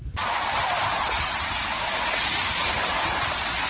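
Steady rushing of a swollen, fast-flowing flooded river in spate, starting suddenly about half a second in after a near-silent moment.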